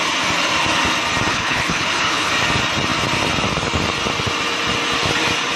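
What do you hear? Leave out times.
Band sawmill running steadily, its blade ripping lengthwise through a teak beam.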